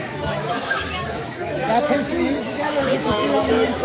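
Speech only: indistinct background chatter of voices, with no other clear sound.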